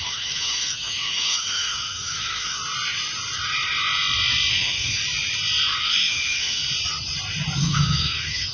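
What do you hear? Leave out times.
Spectacle lens grooving machine at work: the lens edge is held against the spinning wheel, making a steady high grinding hiss over the motor's low hum.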